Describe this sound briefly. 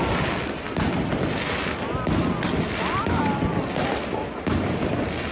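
Fireworks and firecrackers going off.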